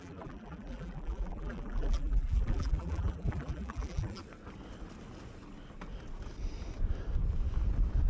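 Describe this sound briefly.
Mountain bike descending a dirt singletrack.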